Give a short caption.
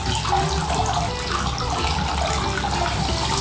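Water splashing and running in a hot-spring bath as water is poured from a plastic bath pail.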